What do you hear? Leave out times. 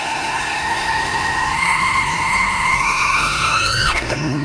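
FPV quadcopter's four BetaFPV 2004 3000kV brushless motors on 4S, spinning HQProp 4x2x3 three-blade props: a steady high whine that wavers in pitch with the throttle.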